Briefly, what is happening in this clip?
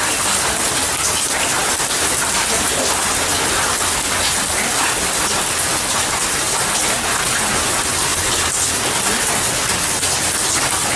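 Steady rain: an even hiss scattered with many small ticks of drops.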